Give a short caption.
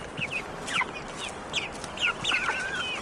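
Chickens clucking and chirping, with many short high calls scattered throughout.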